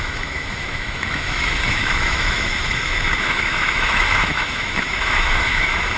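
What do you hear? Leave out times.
Skis sliding and scraping on packed snow, a steady hiss that rises and falls, with wind on the microphone.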